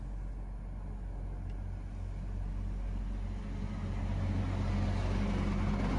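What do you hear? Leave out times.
Transport for Wales Class 175 diesel multiple unit approaching and running alongside the platform.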